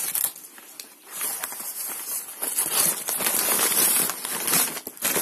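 Thin paper wrapping crinkling and rustling as it is handled and unfolded by hand, with a short lull about half a second in.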